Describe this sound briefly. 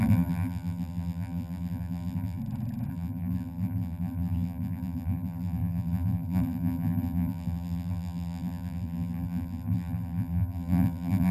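Personal watercraft engine running steadily at cruising speed, a low drone under a haze of wind and water noise.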